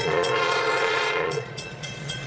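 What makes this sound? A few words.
freight train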